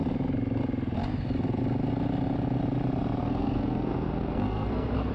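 Husqvarna enduro motorcycle engine running steadily under way, heard from on the bike itself while riding.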